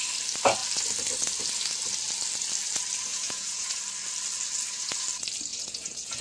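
Meatballs sizzling steadily in their own fat on the ribbed plate of an electric contact grill, with flatbreads laid and pressed on top of them to draw off the fat.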